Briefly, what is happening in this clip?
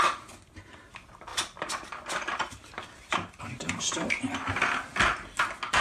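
Steel bars of an appliance stand sliding and clacking into its plastic corner pieces, with scraping in between.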